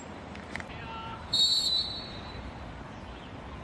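A short, shrill blast of a referee's whistle about one and a half seconds in, over steady background noise and faint distant shouts on a football pitch.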